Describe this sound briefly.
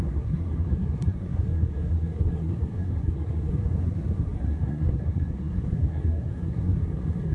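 Airbus A319-100 cabin noise in flight, heard inside the cabin by a window over the wing: a steady, loud engine and airflow rumble with a few faint, steady high whines on top.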